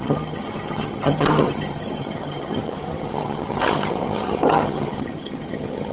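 Brewed coffee draining from a ceramic pour-over dripper into a glass server just after the last pour, with a few hard knocks and clinks of the kettle and ware being set down, the loudest just under one and a half seconds in.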